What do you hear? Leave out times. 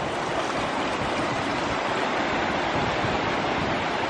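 Ocean surf washing on a beach, with wind buffeting the microphone.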